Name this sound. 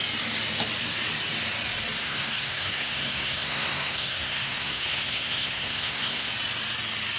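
texture sprayer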